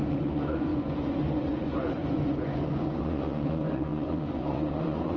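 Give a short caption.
A pack of FIA Formula 2 single-seaters running together, with a steady engine drone from the many cars. A few short rising engine notes from individual cars pick up speed over it.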